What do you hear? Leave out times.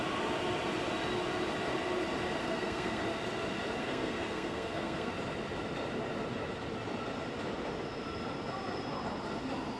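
Electric train pulling out.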